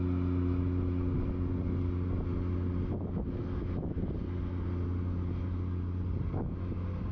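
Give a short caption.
Ventrac 4500Z compact tractor's engine running steadily while driving its KX480 front snowblower.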